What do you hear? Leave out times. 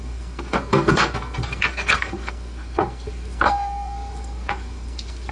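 Spoon and dishes being handled: a run of clicks, scrapes and knocks as a spoon scoops Greek yogurt from a plastic container into a bowl.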